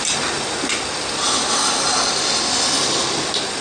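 Craft knife blade drawn through thin patterned paper along a plastic straightedge: a faint scratchy hiss for a second or so in the middle, with a few light clicks around it.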